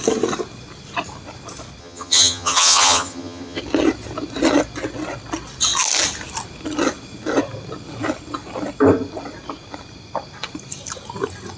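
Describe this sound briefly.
Close-miked chewing and crunching of a rice-and-fish meal eaten by hand with raw lettuce: irregular crisp crunches, bites and wet mouth clicks.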